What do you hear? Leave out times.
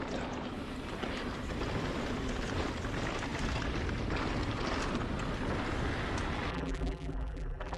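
Mountain bike ridden fast down a rough downhill track: a constant rush of wind on the microphone, with tyre noise and the bike rattling over repeated knocks and impacts.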